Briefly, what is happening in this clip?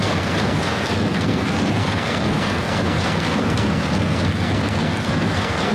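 An ensemble of Macedonian tapans, large double-headed folk drums, beaten together in a fast, dense rhythm without a break, the many deep strokes blurring into one another.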